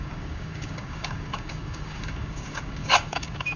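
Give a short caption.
Spark plug socket and extension turned by hand, threading a new spark plug into the cylinder head: scattered light metal clicks.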